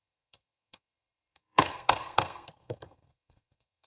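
Wooden gavel striking about four times in quick succession, starting about two seconds in, to call the meeting to order.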